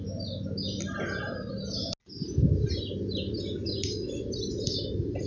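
Small birds chirping faintly, many short high chirps in quick succession, over a steady low background hum. The sound cuts out completely for a moment a little past one and a half seconds in.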